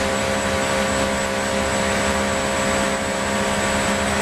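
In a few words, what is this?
race car engine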